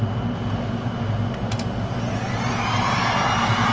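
A handheld heat gun switched on, its fan spinning up with a rising whine that settles into a steady high whine and a rush of blown air. Under it runs a steady low hum, with a brief double click shortly before the heat gun starts.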